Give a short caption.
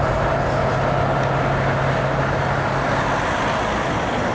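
Steady, loud road traffic noise.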